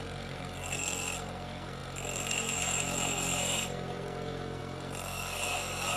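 Bench grinder running with a steady motor hum while a steel drill bit is pressed against the wheel three times, each pass a high, hissing grind: the dull cutting edge of the bit being hand-sharpened.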